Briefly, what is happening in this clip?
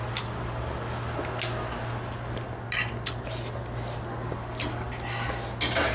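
Metal cutlery clinking against dishes in a kitchen: about four sharp clinks.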